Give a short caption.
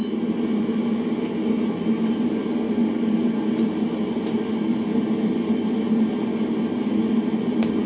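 Hand hammer striking hot steel on an anvil while dressing a forged bottle-opener ring.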